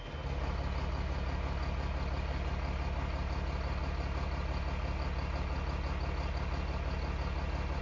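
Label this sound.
engine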